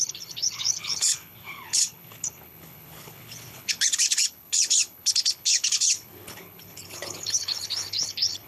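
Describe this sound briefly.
Sogon (sogok ontong), a small sunbird, singing.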